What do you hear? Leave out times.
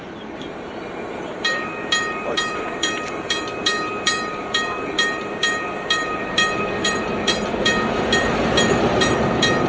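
Diesel locomotive approaching and passing close.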